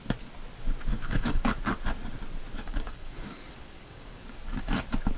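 Small razor blade scratching and snagging as it cuts through taut, tough acoustic wall fabric stretched over an electrical box opening: a run of short, uneven scratches.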